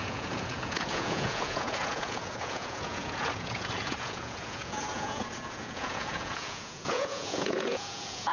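Steady rushing and splashing of swimming-pool water, with a few brief knocks near the end.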